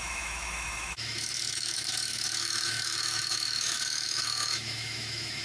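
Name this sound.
wood lathe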